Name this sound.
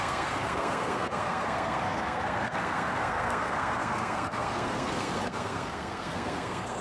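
traffic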